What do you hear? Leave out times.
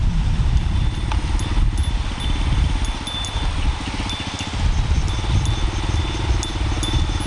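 Small motorbike engine running steadily as the bike rides along.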